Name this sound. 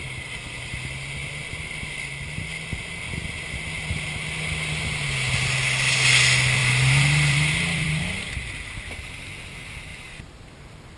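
motorboat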